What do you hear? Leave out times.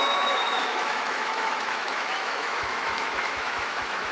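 A large concert audience applauding steadily after a choir piece.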